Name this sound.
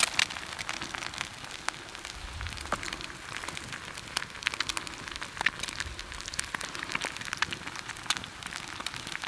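fire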